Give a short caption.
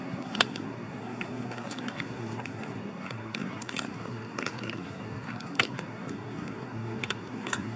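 Scattered small clicks and crunchy crackles close to the microphone, irregular in timing, over a steady low hum.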